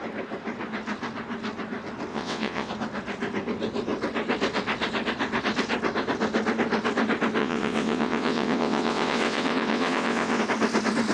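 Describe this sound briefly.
BR Standard Class 9F 2-10-0 steam locomotive working hard with a train of coaches. Its two-cylinder exhaust beats come fast and even, growing louder as it approaches.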